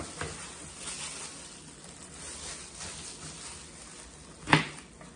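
A knife cutting through raw chicken wing joints on a cutting board: faint rustling and a couple of light taps, then one sharp knock of the blade on the board about four and a half seconds in.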